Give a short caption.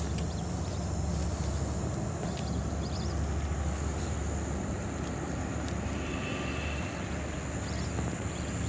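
Outdoor ambience.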